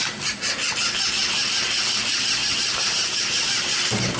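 Lego Mindstorms NXT servo motors whirring steadily as they drive the go-kart robot's wheels across a tile floor, with a short thump about three and a half seconds in.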